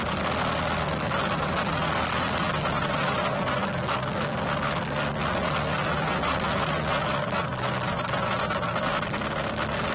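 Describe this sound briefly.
Quad (ATV) engine running under way, heard from a camera mounted on the machine.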